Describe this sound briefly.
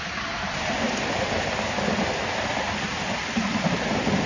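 Heavy rain falling steadily on trees, grass and pavement: a dense, even hiss that swells a little now and then.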